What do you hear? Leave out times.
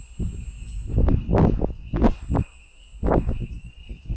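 Wind gusts buffeting the microphone.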